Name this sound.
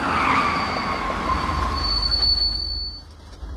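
car tyres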